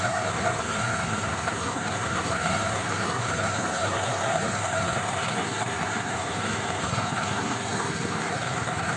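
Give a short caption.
Petrol engine of a Neva walk-behind tractor running steadily under load, driving a rotary disc mower through tall grass.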